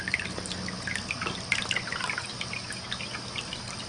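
Water running in a handmade stoneware cat drinking fountain with a jet-flow design: a steady trickle into the basin with many small, irregular drips and splashes.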